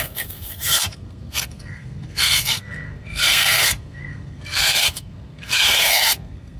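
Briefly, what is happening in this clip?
A serrated steel knife blade cutting and sawing through a block of floral foam.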